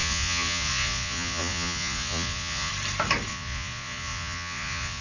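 Chopped onions and peppers sizzling steadily in butter and oil in a stainless steel pot as they are sautéed and stirred with a wooden spoon. A single light knock about three seconds in.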